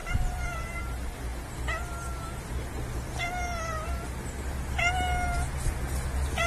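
Tabby cat meowing five times, drawn-out meows about one every second and a half, over a steady low hum.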